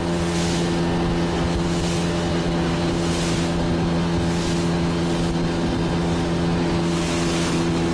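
Small motorboat's engine running at a steady cruising speed, one unchanging hum, with wind and rushing water against the hull that swell every second or so.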